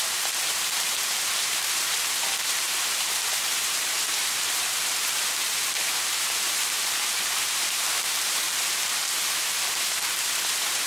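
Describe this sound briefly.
Steady rain falling: an even hiss, with a couple of louder drops now and then.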